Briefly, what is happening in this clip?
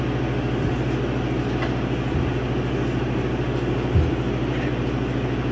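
Laser engraver running as it engraves wood: a steady machine hum from its fans and motors.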